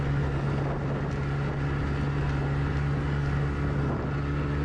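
Outboard motor of a small boat running steadily under way at a constant pitch.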